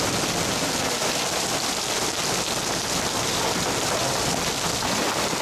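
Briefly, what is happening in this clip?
Heavy rain and hail falling hard on pavement, a steady dense hiss with no let-up.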